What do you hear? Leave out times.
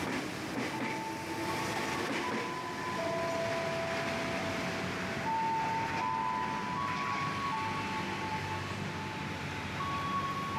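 Electric commuter train pulling out and moving away.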